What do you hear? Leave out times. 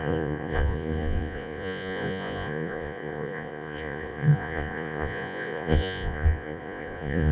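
Scuba diver breathing through a regulator, heard underwater.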